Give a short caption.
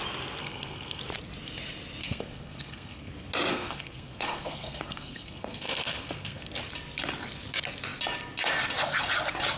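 Metal spoon stirring and beating a thick flour-and-water jalebi batter in a bowl, with irregular clinks and scrapes against the bowl and a few sharper knocks.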